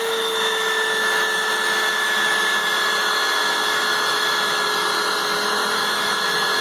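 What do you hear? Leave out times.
Motor of a small Lidl Parkside lathe whining as it spins a wooden blank.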